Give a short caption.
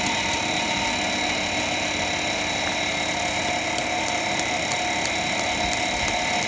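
Light hammer taps on hot steel on an anvil, in quick runs of several blows over a steady hum.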